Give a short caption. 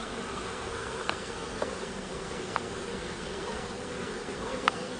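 Honeybees buzzing at a hive entrance: a steady hum from many bees flying in and landing, with a few brief sharp ticks scattered through it.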